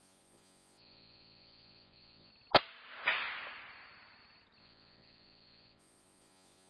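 A single rifle shot: one sharp crack about two and a half seconds in, then half a second later a second, noisier burst that fades away over about a second and a half.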